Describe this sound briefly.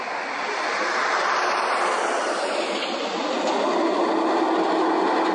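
Boeing 787 Dreamliner's jet engines on landing approach: a steady rushing noise that grows louder as the airliner closes in.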